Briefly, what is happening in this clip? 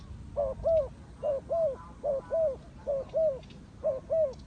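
Turtle dove cooing.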